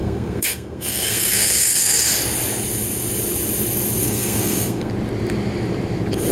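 Breath blown through the narrow straw of a plastic-balloon toy (Bloonies-type balloon paste), a hissing rush of air as the plastic bubble inflates. A short click about half a second in, then one long blow that is loudest early and tapers off, a pause, and a second blow starting near the end.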